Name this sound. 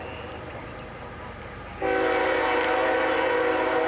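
train horn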